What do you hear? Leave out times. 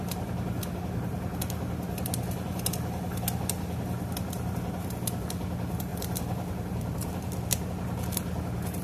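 Small knife cutting a celery stalk held in the hand: many short irregular clicks as it slices through and pieces drop into the bowl, over a steady low hum.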